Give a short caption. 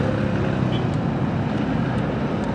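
Dense city street traffic: minibus taxis, motorcycles, cars and trucks idling and creeping through a junction, a steady din of engines with people's voices mixed in.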